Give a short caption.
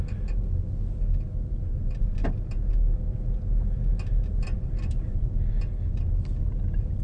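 Car cabin at low speed: the steady low rumble of the engine and tyres rolling on a paved road, with scattered light clicks.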